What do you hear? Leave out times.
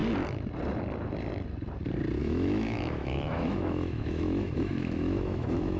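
KTM 450 single-cylinder four-stroke dirt bike engine running under way, its pitch rising and falling as the throttle is opened and closed.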